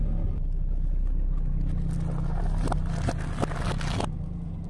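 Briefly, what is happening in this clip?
A car engine idling steadily under a car tyre slowly crushing small objects. Three separate bouts of crunching and crackling sound as chocolate bars, eggs in their carton and a plastic toy car break under the tyre.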